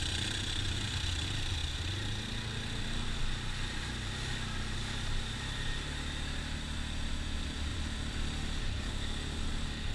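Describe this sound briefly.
ATV engine running as the quad rides along, its low drone rising and falling with the throttle.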